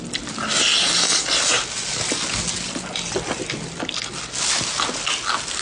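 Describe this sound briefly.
Close-up eating sounds: biting, chewing and smacking on roast meat on the bone, with irregular wet clicks as it is torn apart and eaten.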